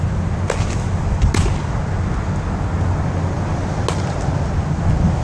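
A baseball smacking into a leather glove: three sharp pops, about half a second in, about one and a half seconds in, and a loudest one about four seconds in, over a steady low rumble of wind.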